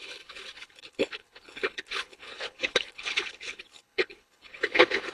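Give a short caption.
Aluminium cooking pots (sufuria) being washed by hand.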